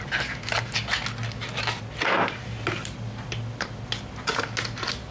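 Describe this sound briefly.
Small cardboard box handled while its sealing tape is worked free: scraping, rubbing and crinkling.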